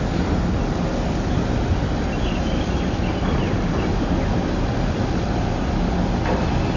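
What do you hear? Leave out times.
Steady low rumble of a large container ship passing close by under its diesel main engine, mixed with open-air harbour noise.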